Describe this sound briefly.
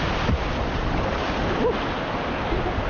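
Steady rushing of whitewater river rapids, with wind buffeting the microphone.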